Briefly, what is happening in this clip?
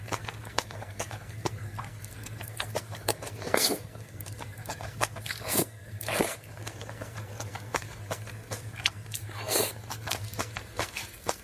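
Close-up eating sounds.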